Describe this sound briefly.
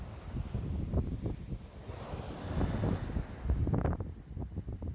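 Wind buffeting the microphone.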